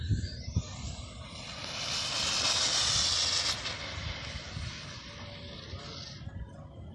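High-speed RC car making a pass: its high-pitched whine rises as it approaches, peaks about halfway through, then fades away. Two short knocks come early in the pass.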